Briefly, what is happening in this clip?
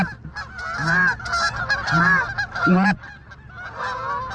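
Canada geese honking.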